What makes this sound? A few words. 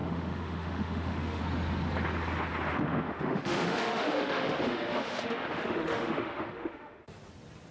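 thunder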